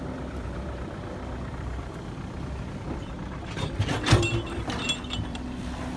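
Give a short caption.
Caterpillar E120B excavator's diesel engine running steadily, with a hum that comes and goes and several sharp clanks and knocks.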